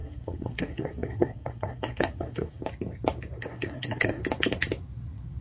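Toothbrush swished quickly in a glass tumbler of soapy water, rattling and clicking against the glass with water sloshing, about five strokes a second. The strokes stop about four and a half seconds in.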